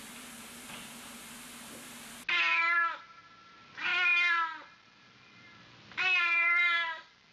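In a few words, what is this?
cat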